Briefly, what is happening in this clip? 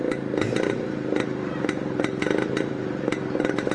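Motorcycle engine running steadily with a dense rattling clatter.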